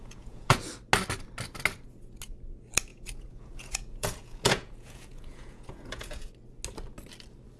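Irregular sharp clicks and short rustles of jewelry-making supplies being handled: small metal charms and an artificial leaf vine moved about on a cutting mat.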